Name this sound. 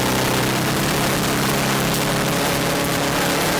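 car engine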